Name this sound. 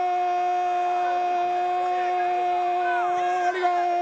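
commentator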